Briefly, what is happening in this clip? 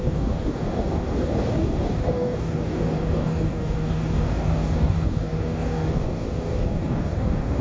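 Huina 580 RC hydraulic excavator running as it digs, its hydraulic pump giving a steady whine over a dense low hum that shifts slightly in pitch with the load.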